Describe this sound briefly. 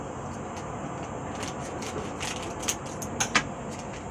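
Light handling sounds as a sachet of chocolate drink powder is opened and emptied into a mixing bowl.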